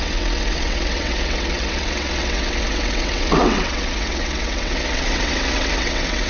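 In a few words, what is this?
sewing machine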